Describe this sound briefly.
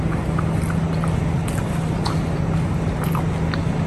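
Close-miked chewing of a breaded, fried risol mayo, with small wet mouth clicks scattered through, over a steady low hum.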